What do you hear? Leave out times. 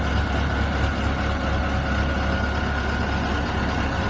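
Backhoe loader's diesel engine running steadily while the rear backhoe arm is worked.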